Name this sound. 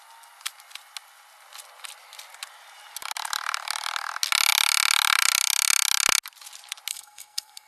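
casting sand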